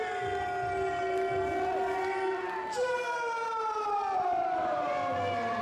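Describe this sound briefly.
A siren-like wail.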